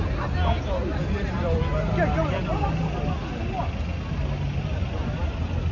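Busy city street ambience: passers-by talking, loudest in the first three seconds, over a steady low rumble of road traffic.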